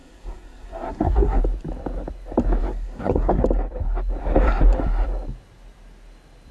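Muffled underwater rushing and knocking picked up through a GoPro's waterproof housing, as water churns against the submerged camera. It starts about a second in as an uneven, rumbling swell and dies away about five and a half seconds in.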